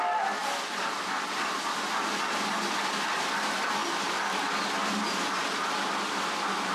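Whistle of a small amusement-park ride train on an elevated track, a chord of several tones that ends about half a second in, followed by the steady noise of the train running along the track.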